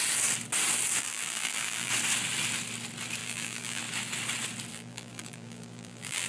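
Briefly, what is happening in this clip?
Thin plastic shopping bag crinkling and rustling as it is grabbed and pushed about.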